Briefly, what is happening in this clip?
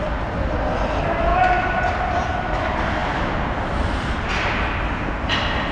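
Voices calling out across an ice hockey rink, echoing in the arena over a steady wash of rink noise.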